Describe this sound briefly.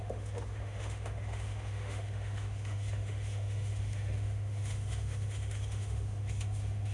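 Belgian Shepherd (Groenendael) dog paddling and splashing through shallow creek water.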